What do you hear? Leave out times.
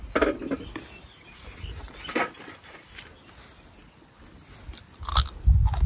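Fresh green herb leaves being picked and snapped off their stems by hand: scattered crisp crunches and rustles, with intermittent low rumbles.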